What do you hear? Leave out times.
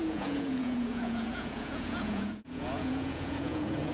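Mercedes C63 AMG's 6.2-litre V8 through an aftermarket IPE exhaust, revved again and again, pitch climbing and falling with each blip.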